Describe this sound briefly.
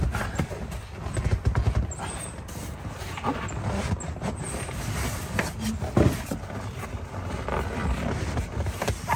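Camouflage fabric seat cover being pulled, stretched and tucked over a truck seat: irregular rustling and handling with scattered knocks and thumps, and a few short murmured vocal sounds.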